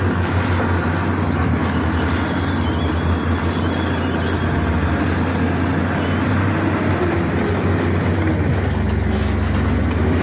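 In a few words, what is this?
bulldozer engine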